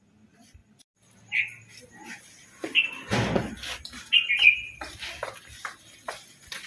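Small birds chirping in short high calls, several times through the middle, with a run of light sharp taps and clicks toward the end.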